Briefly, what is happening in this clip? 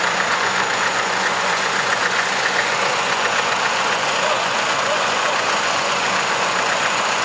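Diesel engines of a Caterpillar backhoe loader and a concrete mixer truck idling together, a steady, even running with no change in speed.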